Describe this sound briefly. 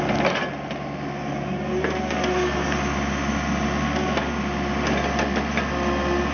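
Mini excavator running steadily as it works its arm and bucket, backfilling soil into a trench. A low engine hum carries a whine that comes and goes.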